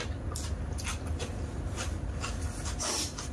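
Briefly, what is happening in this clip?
Eating at a table.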